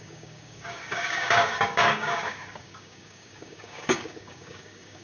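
Kitchen utensils clattering on dishes: a stainless steel ladle and wooden spoon handled and set down on an enamel plate. There is a busy clatter of clinks for about two seconds, then one sharp clink near the end.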